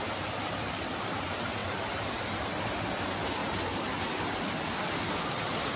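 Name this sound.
river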